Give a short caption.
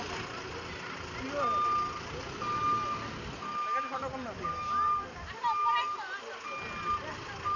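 Mahindra EarthMaster backhoe loader's diesel engine running under working load, with crowd voices.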